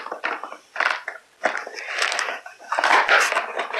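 A hand reaching into and working a long cardboard kit box: scattered rustles and scrapes of cardboard, with a sharper knock about three seconds in.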